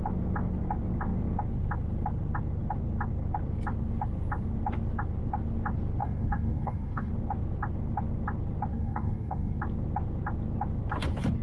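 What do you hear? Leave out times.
Scania truck running steadily, heard from inside the cab as a low engine and road rumble.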